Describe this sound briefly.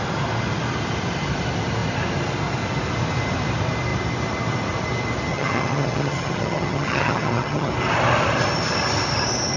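Astra IVA metro train pulling into an underground station, its rumble growing louder as it arrives. Its drive whines, falling steadily in pitch as the train slows.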